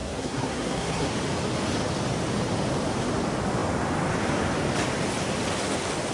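Rough sea: large ocean waves breaking, a steady rushing surf noise that swells a little in the first second.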